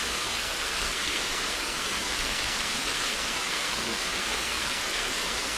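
Waterfall, a steady, even rush of falling water.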